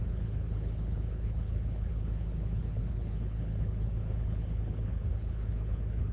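A boat's engine running steadily under way, a constant low rumble with the wash of water and air over it, and a thin steady high whine above.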